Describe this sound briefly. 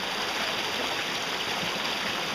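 Steady rush of a stream flowing out of a cave mouth over rocks.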